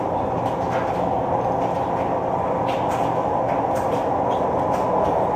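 Steady low mechanical rumble, like machinery running, with a few faint knocks over it.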